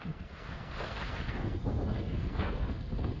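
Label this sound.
wind noise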